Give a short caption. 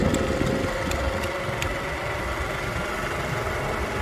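Motorbike engine running while riding along, with a steady low rumble.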